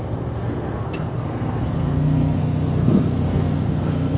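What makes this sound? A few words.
engine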